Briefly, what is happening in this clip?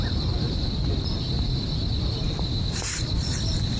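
A steady, high-pitched insect chorus, one unbroken buzzing note.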